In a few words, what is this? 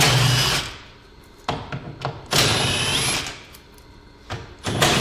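power driver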